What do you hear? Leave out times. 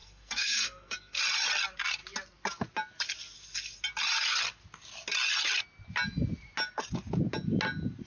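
Repeated scraping strokes of a steel trowel through wet cement mix in a steel mould.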